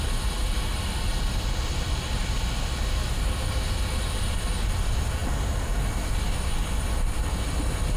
Scheepmakersstraat, Den Haag - gas kasten
hissing from gas cabinets. passing cars and trains. Soundfield Mic (ORTF decode from Bformat) Binckhorst Mapping Project
The Hague Center, The Netherlands, 28 February